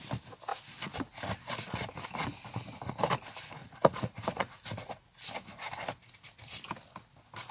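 A plastic-framed pollen filter knocking, scraping and clicking unevenly against its plastic housing as gloved hands push and work it into place. It won't seat because it is being fitted the wrong way round.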